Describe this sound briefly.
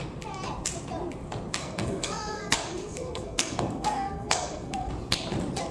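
A solo step routine: a quick, uneven run of sharp hand claps and foot stomps on a stage floor, with a few brief voices between them.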